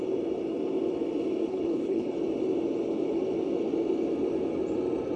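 A steady, even mechanical hum, like an engine running at idle.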